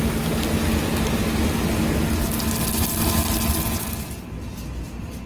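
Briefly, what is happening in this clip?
Chopped greens sizzling in a hot frying pan as they are stirred with a wooden spatula.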